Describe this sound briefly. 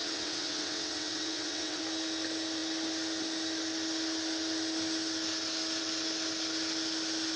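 Fabric spray-extraction machine running steadily, its vacuum motor giving a constant hum with a high hiss over it.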